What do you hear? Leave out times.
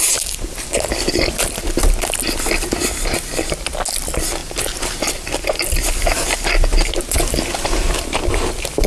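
Close-miked biting and chewing of a Subway Italian BMT sub on Italian herb and cheese bread: irregular crunches and wet mouth sounds.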